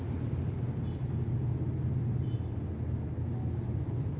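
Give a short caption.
Panasonic F-EY1511 ceiling fan running at speed, a steady low hum.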